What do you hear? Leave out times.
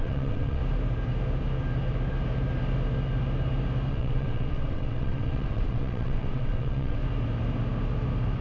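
Case IH CS 86 tractor engine running steadily at road speed, heard from inside the cab, a constant drone with the tyres on the road.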